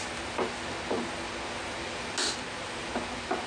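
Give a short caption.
Hand tools clicking and knocking against a plywood board on a workbench: about ten short, sharp taps at irregular intervals.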